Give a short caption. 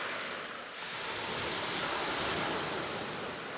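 Black Sea waves breaking on the shore.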